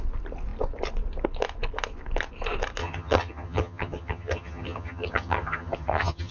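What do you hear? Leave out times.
Close-miked crunching and chewing of a deep-fried, rice-stuffed chicken wing.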